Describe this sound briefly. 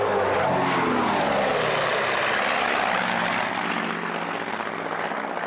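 Grumman F7F Tigercat's twin Pratt & Whitney R-2800 radial engines running hard in a fast low pass.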